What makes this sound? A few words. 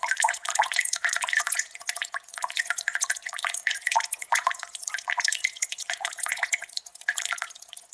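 water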